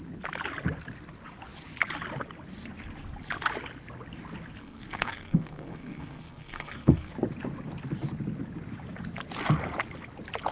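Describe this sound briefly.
Paddle strokes through floodwater from a small boat.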